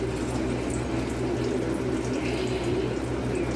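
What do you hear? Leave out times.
Wooden spoon stirring pieces of turkey in broth in a stainless steel pot, with wet sloshing and a few light knocks of the spoon against the pot, over a steady low hum.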